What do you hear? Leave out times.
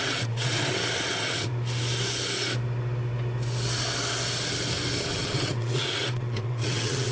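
Jet wood lathe running with a steady low motor hum while a carbide chisel cuts into the spinning log blank. The cutting is a loud rasping hiss that breaks off and resumes many times as the tool meets and leaves the wood.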